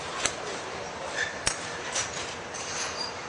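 Golf club striking a ball off a driving-range mat: one sharp crack about one and a half seconds in, with a few fainter clicks of other strikes, over steady background noise.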